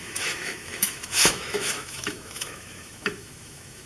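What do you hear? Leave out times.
Metal clinks, clicks and scraping as a strap wrench is handled and fitted around a motorcycle's spin-on oil filter to loosen it. The knocks come irregularly.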